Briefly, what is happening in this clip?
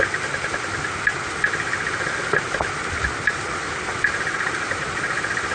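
Stream water heard from inside a submerged camera's housing.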